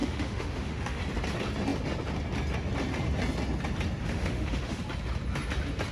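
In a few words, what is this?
freight train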